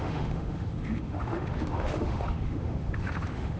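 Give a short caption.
Water lapping and trickling against a plastic kayak hull.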